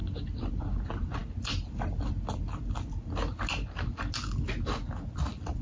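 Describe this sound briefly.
Close-up eating sounds: a person chewing mouthfuls of chicken fried rice and chicken, a quick run of small crunches and mouth clicks.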